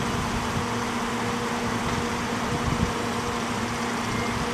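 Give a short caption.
Steady low hum of an Ichibata Electric Railway 3000 series electric train standing at the platform, its equipment running while it waits.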